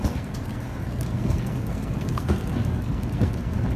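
Irregular footsteps and small clicks on a concrete sidewalk over a steady low rumble.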